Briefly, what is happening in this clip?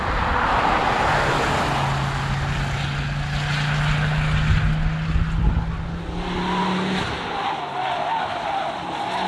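Ford Focus RS's turbocharged five-cylinder engine accelerating hard past the roadside several times. Its note climbs, drops sharply at each gear change and climbs again.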